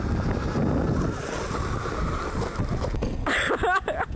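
Wind rumbling on the microphone for about four seconds; then, as the rider falls off the cooler, excited voices yell out.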